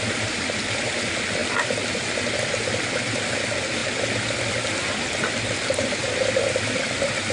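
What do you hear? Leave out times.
A metal kettle and teapot being handled and set down by a wood fire.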